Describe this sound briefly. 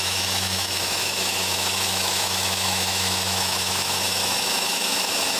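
Festool random orbital sander running steadily while sanding oak plywood, a constant low hum under a high whine and a hiss of abrasive on wood.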